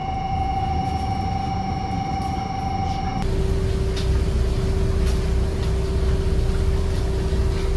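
Steady hum inside a stationary Fujisan View Express train car, with several fixed high whining tones from its onboard equipment. About three seconds in, it changes abruptly to a louder low rumble with a single lower steady tone.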